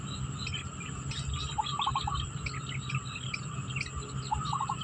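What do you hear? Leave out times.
Wild birds and insects calling together.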